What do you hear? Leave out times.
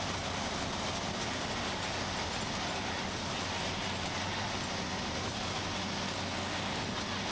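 Light propeller aircraft's engine and propeller heard from inside the cabin: a loud, steady drone with a low engine hum.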